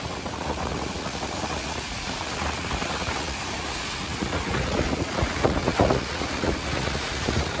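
Rough sea surf breaking and washing over rocks and shore, with wind buffeting the microphone as a steady low rumble. The wash grows louder and more crackling a little past halfway.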